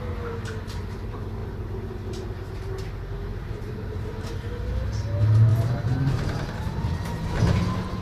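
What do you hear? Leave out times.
MAN Lion's City Hybrid bus heard from inside, its electric drive whining.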